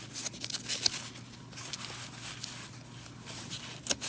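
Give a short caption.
Old cardboard trading cards being thumbed through by hand, one sliding off the stack after another: faint scattered rustles and soft clicks.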